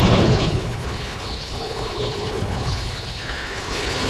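A pause in amplified Quran recitation: the echo of the last recited phrase dies away in the first second, leaving faint room noise in the hall.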